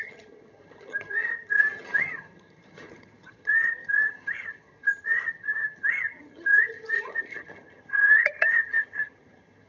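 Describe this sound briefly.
Cockatiel whistling in phrases of short, quick notes at nearly the same pitch, many ending in a small upward flick.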